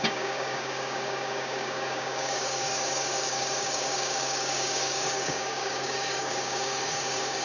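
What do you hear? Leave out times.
A 10-watt pulsed DPSS Nd:YAG laser module welding lead onto copper through flux.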